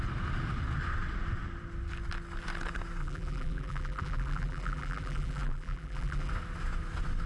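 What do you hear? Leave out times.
Connelly slalom water ski running across the lake behind a tow boat. There is a steady rush of water spray and wind buffeting the camera, under the steady low drone of the tow boat's engine.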